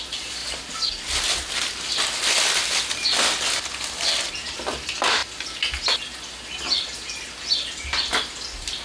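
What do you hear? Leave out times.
Plastic bread bags and grocery packaging rustling and crinkling as they are lifted and moved, with knocks of containers and bottles being picked up and set down on a tiled countertop. The rustling comes in bursts, and one sharper knock stands out late on.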